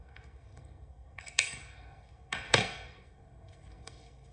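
Two crisp paper rustles about a second apart: banknotes and a cash envelope being handled as money is stuffed into the envelope.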